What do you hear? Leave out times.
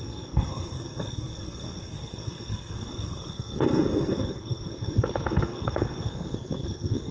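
Aerial fireworks shells bursting in the distance.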